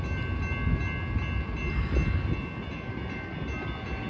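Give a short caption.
A train of tank cars rolling slowly through a road grade crossing, its wheels making a steady rumble with occasional clicks over the rail joints.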